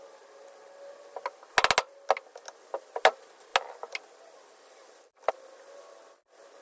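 Wooden table parts knocking and clacking together as curved pieces are handled and fitted into the legs of a table base: a quick cluster of sharp knocks about one and a half seconds in, then single clicks and knocks over the next two seconds and one more about five seconds in, over a faint steady hum.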